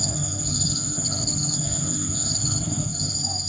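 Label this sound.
insects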